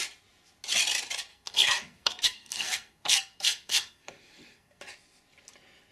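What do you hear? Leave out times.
Spatula scraping wet plaster in a mixing bowl.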